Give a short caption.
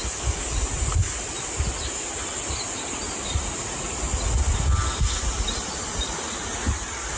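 Outdoor hillside ambience: a steady high-pitched insect drone, with wind buffeting the microphone in irregular low gusts.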